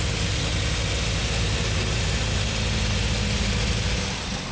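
1946 Ford woody's engine idling steadily, then switched off about four seconds in, the idle dying away.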